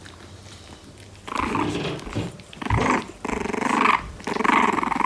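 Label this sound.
puppy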